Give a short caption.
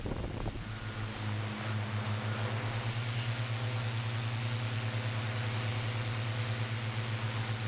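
Quadcopter drone's electric motors and propellers humming steadily, heard close from the onboard camera.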